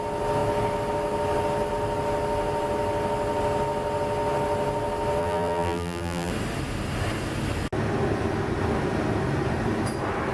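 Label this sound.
machining centre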